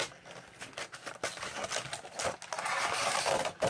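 Clear plastic blister packaging being pulled open by hand: scattered crackles and clicks of the flexing plastic, then a longer rustling crinkle about three seconds in.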